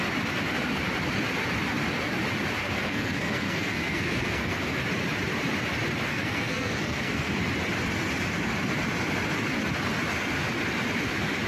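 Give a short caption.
Steady roar of ocean surf and wind, an even rushing noise with no breaks, with gusts rumbling on the microphone.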